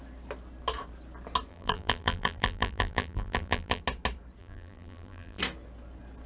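A metal slotted spoon knocking against the rim of a stainless steel pot: a few separate knocks, then a quick run of about six knocks a second for a couple of seconds, and one more sharp knock a little later as the spoon is set down on the glass cooktop.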